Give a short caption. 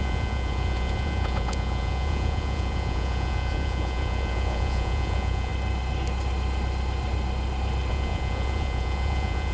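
Cessna 172 Skyhawk's piston engine and propeller heard from inside the cabin.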